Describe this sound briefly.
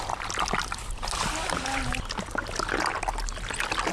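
Bare hands kneading raw chicken pieces in a thick red marinade in a plastic tub: wet squelching and sloshing.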